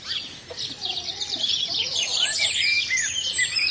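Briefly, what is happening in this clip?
A dense chorus of songbirds chirping and trilling, many calls overlapping.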